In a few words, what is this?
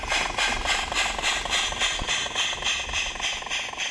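model steam locomotive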